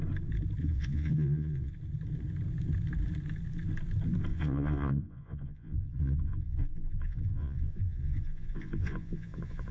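Muffled underwater noise on a diving camera: a dense low rumble with many short knocks, its higher hiss dropping away about four and a half seconds in.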